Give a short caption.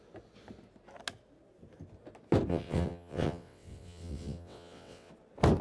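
Sections of a NATSEQ modular plastic kayak being fitted together by hand: a series of separate knocks and thunks as the hull pieces are pushed into place and locked at the joint, with quieter handling and scraping between them.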